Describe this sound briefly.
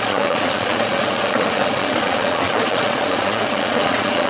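Bosch Serie 6 front-loading washing machine tumbling a small load in the wash stage of its Super Quick programme: a steady motor hum with the swish of water.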